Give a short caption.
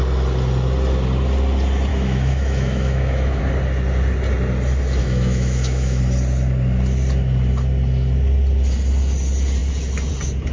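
Peterbilt 379 semi truck's diesel engine running steadily as the loaded tractor-trailer drives slowly past, a loud low drone that wavers as it goes by.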